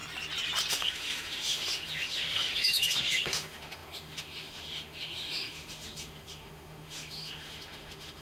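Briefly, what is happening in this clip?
A flock of caged budgerigars chirping and chattering continuously, with a few sharp knocks from bottles being handled.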